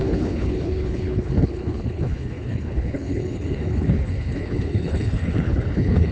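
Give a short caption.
A JR EF81 electric locomotive passes close by, towing a train of unpowered 215 series double-deck cars.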